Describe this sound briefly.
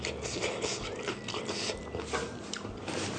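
Close-miked chewing and biting of a mouthful of spicy rice with squid, full of wet mouth sounds and frequent sharp crunches and crackles. Fingers working the rice on the banana-leaf plate add light scraping.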